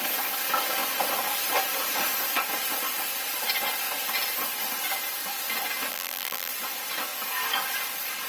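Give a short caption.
Steam locomotive moving slowly, hissing steam steadily.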